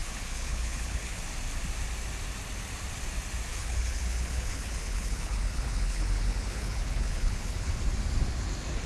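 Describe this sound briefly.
Steady city street noise: a low traffic rumble that swells and fades, under the hiss of Sarindar Fountain's water jets.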